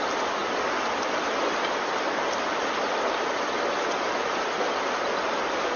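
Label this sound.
rain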